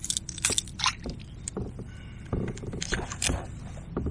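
Irregular clicks, scrapes and rattles of hands unhooking a largemouth bass from a lure over a landing net, with a quieter stretch in the middle.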